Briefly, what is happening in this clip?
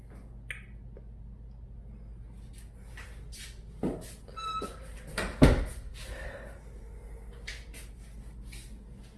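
Interior doors and cupboard doors being handled and shut.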